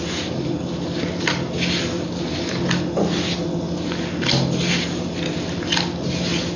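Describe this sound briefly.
Gloved hands kneading crumbly biscuit dough in a glass bowl.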